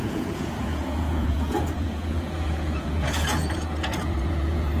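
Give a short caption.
Heavy diesel machinery of an excavator loading dirt into a dump truck, running steadily. The low engine drone swells and eases several times as it works.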